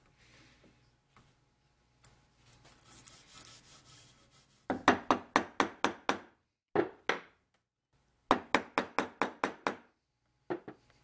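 A steel bevel-edge chisel scraping along the cherry board for a couple of seconds. It is then driven upright into the wood by a mallet in quick runs of sharp taps, about five a second, with short pauses between runs.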